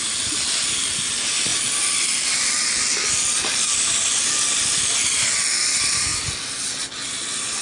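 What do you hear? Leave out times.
Lego Power Functions electric motors and plastic gear train of a four-wheel-drive remote-control car whirring steadily as it drives, cutting out briefly a few times and starting again.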